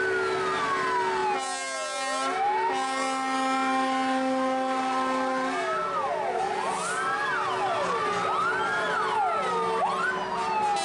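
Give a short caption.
Several fire-truck sirens wailing at once, their pitches sliding up and down and overlapping, over steady held horn tones, as old Škoda 706 RTHP fire trucks pass one after another.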